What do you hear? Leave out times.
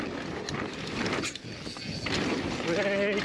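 Mountain bike riding fast down a dirt trail: continuous tyre and drivetrain noise with frequent knocks and rattles over bumps.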